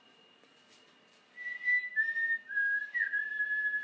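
A person whistling, starting about one and a half seconds in: a few short held notes stepping slightly down in pitch, then one long note.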